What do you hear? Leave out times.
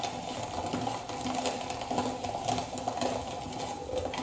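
Hand-cranked plastic meat grinder being turned steadily, its auger crushing dried red chillies into flakes, a continuous rattling grind of many small cracks and clicks.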